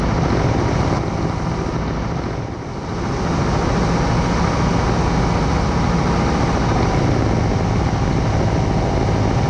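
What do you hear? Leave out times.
Piper Cherokee single-engine propeller plane's engine and propeller running steadily, heard inside the cockpit during the landing approach.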